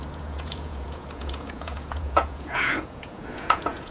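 Homemade static grass applicator humming low while its button is held, cutting off a little under three seconds in. Scattered light clicks and taps and a brief rustle come from handling and shaking the applicator to drop the grass fibres.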